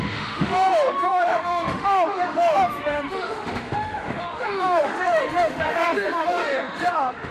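Excited voices shouting over one another, with crowd noise and a few faint thuds.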